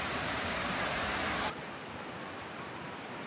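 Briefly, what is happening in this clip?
Kravice waterfall's tufa cascades rushing: a dense, steady roar of falling water that grows slowly louder.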